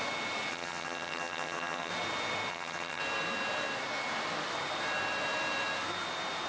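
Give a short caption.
Steady rushing hall noise, with a faint tune of high single notes stepping up and down throughout.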